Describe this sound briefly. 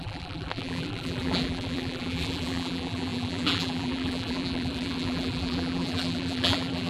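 Steady electric hum of a shop's refrigerated drinks chillers and freezers, with a few light clicks.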